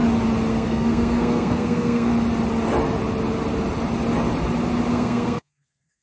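Caterpillar wheel loader's diesel engine running under load with a steady hum as it tips a bucket of coal into a dump truck, the coal pouring out beneath. The sound cuts off suddenly near the end.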